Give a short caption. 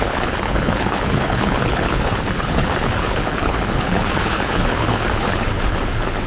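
Heavy rain pouring steadily.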